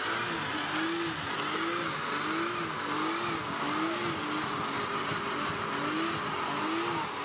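Car doing a burnout: the engine's revs swell and dip over and over, a little more than once a second, over a steady screech of spinning rear tyres.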